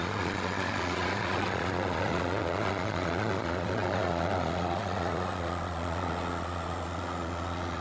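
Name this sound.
motor grader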